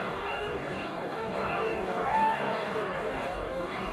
In the European Championship Italy won a match against Spain. The italian fans of Aarau walks through the city and meet at a circle. Signalhorns, singing and shouting.
Aarau, Switzerland, 27 June